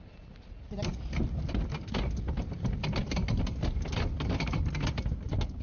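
Quick, irregular clattering and knocking from walking with a pushchair over a hard walkway: footfalls and wheel knocks, several a second. It starts abruptly about a second in.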